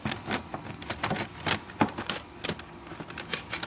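Plastic CD jewel cases clicking and clacking as a finger flicks along a row of them on a shelf: quick, irregular clicks, several a second.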